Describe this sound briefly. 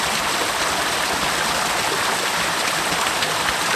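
Small woodland waterfall splashing over rocks into a shallow stream: a steady, even rush of running water.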